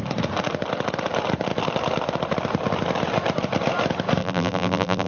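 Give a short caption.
Ground-level fireworks going off in a dense, rapid string of firecracker bangs, crackling without a break, like machine-gun fire.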